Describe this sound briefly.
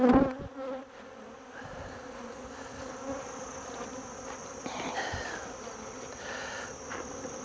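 Honey bees buzzing in a steady hum around an open hive, the colony a little upset from the frame handling.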